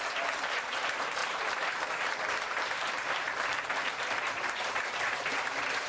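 Audience applauding: a dense, steady mass of hand claps.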